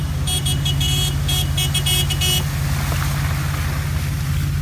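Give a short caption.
Minivan engine running steadily under load as it drives through a flooded mud hole.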